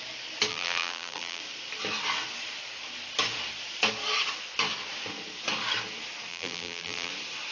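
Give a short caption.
Mutton chops in masala sizzling in oil on a large tawa, stirred with a metal spoon.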